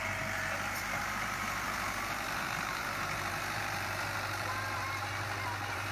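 New Holland 640 tractor's diesel engine running steadily under load while it pulls a laser land leveler over dry, cloddy soil.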